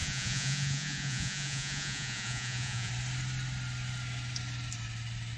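Toyota Land Cruiser 80's diesel engine under load, pulling through mud: it runs at raised revs for about two seconds, then eases to a slightly lower, steady pitch.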